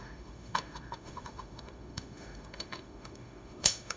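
Irregular light clicks and taps of a small plastic toy being handled and turned, with one louder sharp click near the end.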